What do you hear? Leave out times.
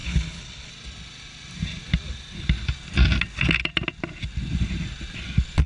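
Irregular knocks, bumps and rustling as people move about the cockpit and fibreglass float of a stopped amphibious ultralight trike.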